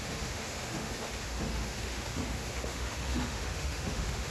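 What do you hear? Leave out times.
Shallow creek water running over rocks, a steady rush.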